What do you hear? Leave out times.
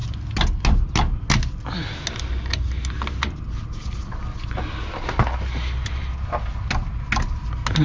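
Scattered metal clicks and knocks of hand tools working the caliper bolts on a truck's front brake, over a steady low rumble.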